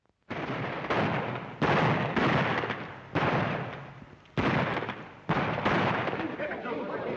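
Gunfire in a western shootout on an old film soundtrack: about eight shots at irregular spacing, each a sudden loud blast that dies away over about half a second.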